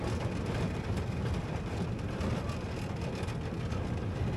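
Theme-park ride in motion heard from aboard: a steady, loud rumble.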